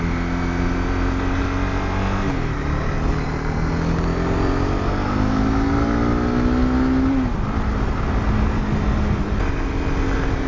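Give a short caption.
Honda CBR300R's single-cylinder engine pulling away and accelerating through the gears. The pitch climbs in each gear and drops back at three upshifts.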